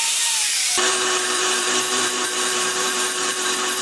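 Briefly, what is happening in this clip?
A handheld trim router runs with a steady high whine while shaping carved wood.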